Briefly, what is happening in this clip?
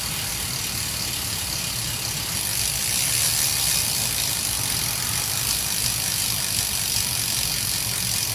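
2013 Mavic Ksyrium SLS rear hub freewheeling, its two pawls ticking rapidly and steadily over the ratchet as the rear wheel spins without pedalling.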